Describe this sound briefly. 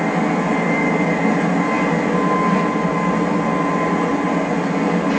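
Steady rumbling background noise with faint high whine tones running through it. No distinct strikes or shouts stand out.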